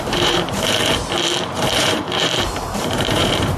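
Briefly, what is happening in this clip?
Chainsaw chain strung between stick handles, drawn back and forth around a sapling's trunk.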